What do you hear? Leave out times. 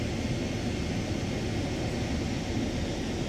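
Steady low drone of background noise.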